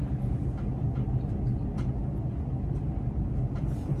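Steady low background hum, with a few faint ticks.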